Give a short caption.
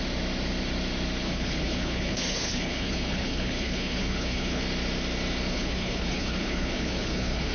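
Eastwood Concours low-consumption paint spray gun hissing in bursts as the trigger is pulled.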